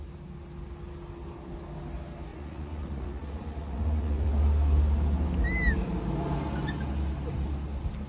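Two short high-pitched animal calls: a thin squeaky whistle about one and a half seconds in, the loudest sound, and a brief rising-and-falling chirp near six seconds. A low rumble swells in between.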